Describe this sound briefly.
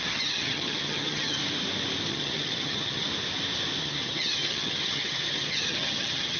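A steady high insect drone.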